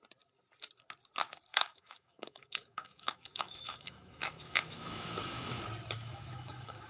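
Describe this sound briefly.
Close-up crunching and chewing of coloured blackboard chalk sticks: clusters of sharp, crisp crunches as pieces are bitten off and chewed.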